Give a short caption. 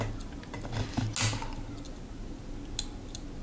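Irregular small clicks and taps of a replacement cooling fan and its cable being handled and pressed into place in an opened Nintendo Switch, plastic and metal parts clicking against each other.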